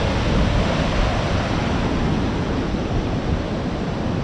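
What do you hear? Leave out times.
Steady rushing noise of wind buffeting the microphone, over water running through the rock channels and pools.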